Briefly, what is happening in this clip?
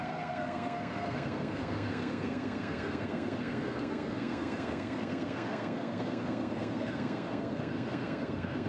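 BNSF double-stack intermodal freight train passing close by at a level crossing.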